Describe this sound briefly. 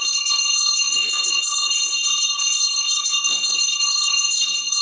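Metal ritual hand bell rung rapidly and without pause, a dense ringing clang with a bright steady ring.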